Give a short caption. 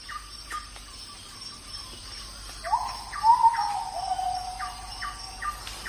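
Birds calling: a run of short repeated chirps.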